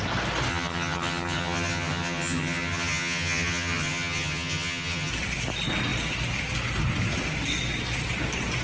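A large choir making a rainstorm with their hands: a steady hiss like light rain, with a few faint clicks.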